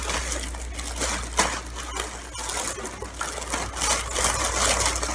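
Cloth bag rustling and scratching as hands rummage inside it, feeling for an object: irregular soft crackles and brushing throughout.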